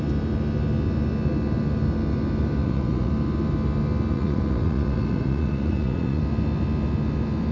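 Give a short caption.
Airliner cabin noise during the climb after takeoff: a steady roar of engines and airflow heard from inside the cabin, with faint steady whining tones above it.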